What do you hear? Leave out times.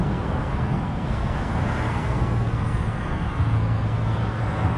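Steady rumble of road traffic.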